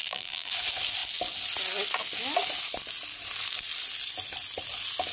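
Fried salmon cubes and chili flakes sizzling in oil in a frying pan, with scattered light knocks of a wooden spatula stirring them.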